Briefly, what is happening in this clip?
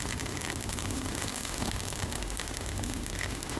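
Irregular crackling, rustling and clicking of work in a wood stove's firebox, which is full of old coal and ash.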